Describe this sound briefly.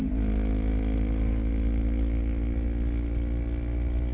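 Honda CB500X's 471 cc parallel-twin engine through a LeoVince LV10 exhaust, heard close at the exhaust, pulling under acceleration with its pitch rising.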